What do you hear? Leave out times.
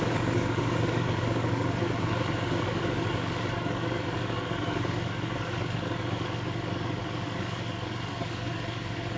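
Snowblower engine running steadily while throwing snow.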